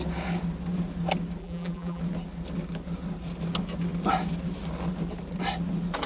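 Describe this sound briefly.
Pickup truck engine running steadily as heard inside the cab.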